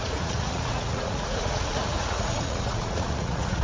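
Cycle rickshaw wheels wading through deep floodwater on a street, a steady sloshing and rushing of water over a low rumble, with one sharp thump near the end.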